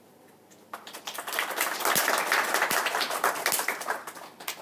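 Audience applauding: a patter of hand claps starts about a second in, builds to a peak, and dies away just before the end.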